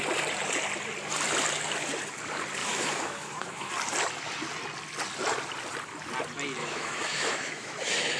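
Waterfront ambience: small lake waves lapping against the pier and wind on the microphone, an uneven rushing that swells and dips, with faint voices of people nearby.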